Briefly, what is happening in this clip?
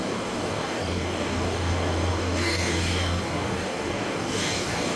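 JR East E353 series express train moving slowly through a rail yard.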